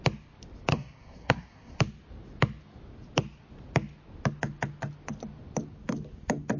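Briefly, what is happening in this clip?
Double-bit cruiser axe chopping into the trunk of a standing tree to make the face cut.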